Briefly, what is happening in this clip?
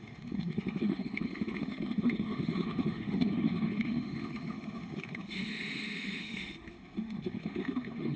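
Scuba diver breathing through a regulator underwater.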